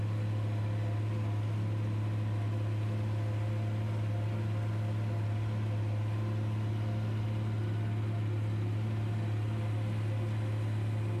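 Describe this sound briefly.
International 1256 tractor's turbocharged six-cylinder diesel running steadily under load from inside the cab, with the New Holland 790 forage harvester it pulls running as it chops corn. A loud, even drone with no change in pitch.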